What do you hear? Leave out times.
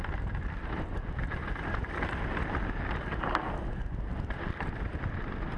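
Downhill mountain bike descending a dirt trail at speed, heard on a GoPro: wind rushing over the camera's microphone and tyres rolling on dirt, with frequent knocks and rattles from the bike over bumps and rocks.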